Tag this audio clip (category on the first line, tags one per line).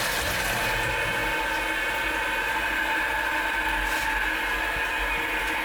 Sound effects > Objects / House appliances
Toilet
Flush
Vibrating